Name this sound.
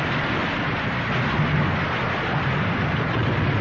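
ice calving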